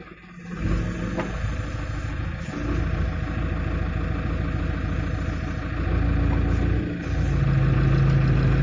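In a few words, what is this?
crane engine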